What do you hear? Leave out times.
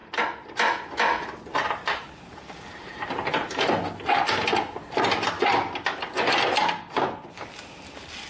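Ratchet wrench with a half-inch socket clicking in short bursts as it backs out the bolts holding a snowblower's hex shaft bearing.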